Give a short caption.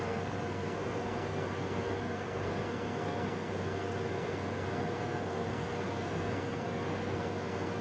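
John Deere 7800 tractor's six-cylinder turbo-diesel engine running at steady revs, heard from inside the cab: a constant drone with a steady whine over it.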